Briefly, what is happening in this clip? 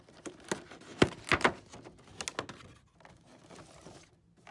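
A cardboard toy box being handled and opened by hand.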